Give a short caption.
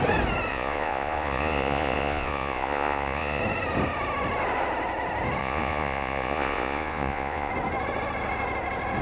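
Suzuki V-Strom 1000's V-twin engine running at low speed.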